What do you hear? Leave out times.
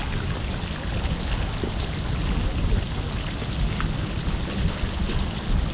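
Sea water splashing and trickling, with wind rumbling on the microphone.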